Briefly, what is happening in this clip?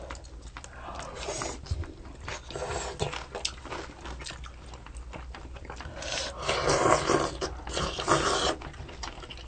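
Several people eating pollack stew.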